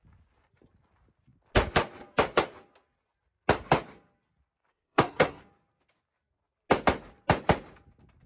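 Gunshots fired in six quick pairs, two shots about a fifth of a second apart in each pair, with a second or so between pairs; each shot is sharp with a brief echo.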